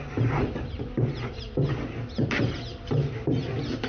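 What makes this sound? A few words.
knocking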